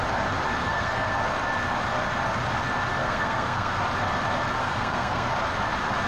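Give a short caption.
HO-scale model freight train's hopper cars rolling steadily past on the track: a continuous rolling rattle of small wheels on rails, with a thin steady high whine through it.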